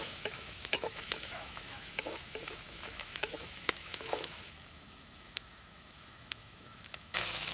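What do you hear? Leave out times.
Onions and spices frying in a clay pot over a wood fire, with scattered clicks and knocks of stirring.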